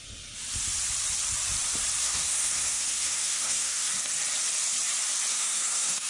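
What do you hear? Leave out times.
Salt pork and salt beef sizzling in hot oil in a stainless steel frying pan, a steady hiss.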